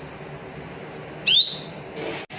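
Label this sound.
canary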